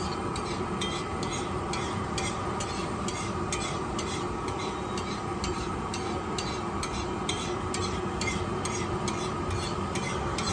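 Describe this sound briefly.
Eggs sizzling on a large flat griddle.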